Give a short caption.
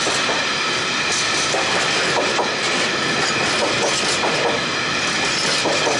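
Loaded ballast box wagons of a freight train rolling past close by: a steady rumble with a rhythmic clickety-clack of wheels over rail joints, and a high-pitched squeal from the wheels on top.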